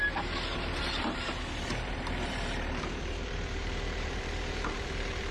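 John Deere 1600 wide area mower's diesel engine running steadily under load while mowing, with a steady whine joining in about two seconds in and a couple of brief knocks.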